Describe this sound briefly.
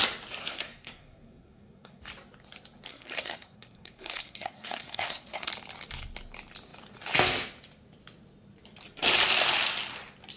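Thin clear plastic LEGO parts bags crinkling as they are handled and torn open, with loose plastic pieces tipped out and clicking onto a wooden table a few times.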